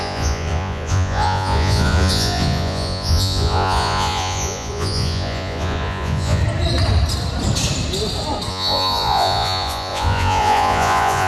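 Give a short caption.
Basketball bouncing on a hardwood gym floor during play, a string of sharp knocks, with players and spectators calling out in the echoing gym.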